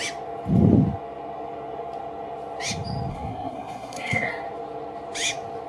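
Newly hatching blue-and-gold macaw chick giving three short, rising peeps, a couple of seconds apart, over a steady background hum. The loudest sound is a dull low thump about half a second in, with a softer one near the middle, from the hands handling the chick and shell.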